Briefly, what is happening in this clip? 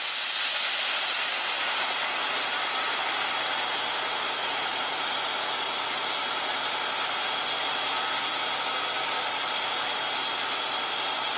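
Fire engine running to pump water to a hose line. A loud steady rushing drone with a thin high whine over it, mixed with the hiss of the hose spray.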